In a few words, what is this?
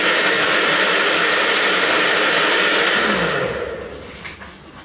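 hair dryer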